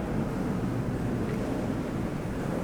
tondatei.de: freiburg, münster - freiburg, münster